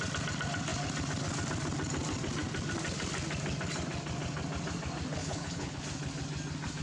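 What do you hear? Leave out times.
An engine running steadily, with voices.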